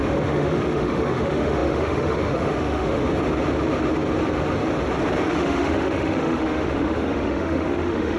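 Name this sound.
motorcycle engines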